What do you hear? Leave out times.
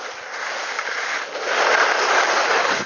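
Skis scraping and hissing over snow as a skier runs down a slope, the noise swelling with each turn and dropping in short lulls between turns.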